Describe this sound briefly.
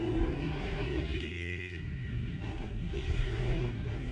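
Dirt bike engine racing around the track, its pitch rising and falling repeatedly as the rider opens and closes the throttle through the gears.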